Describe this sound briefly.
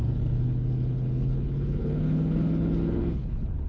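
A 1957 Chevrolet Bel Air's 350 V8 with headers and dual exhaust pulling at full throttle, heard from inside the cabin.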